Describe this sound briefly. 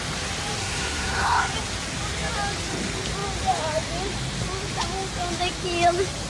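Steady outdoor hiss of an open town square.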